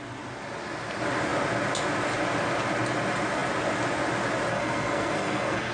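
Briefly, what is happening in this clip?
Stone pestle grinding chillies and shrimp paste in a stone mortar (ulekan and cobek).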